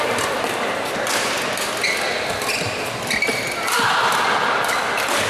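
Badminton rally: rackets striking the shuttlecock in sharp smacks, with shoes squeaking briefly on the court mat in the middle. Crowd noise echoes throughout and swells about three and a half seconds in.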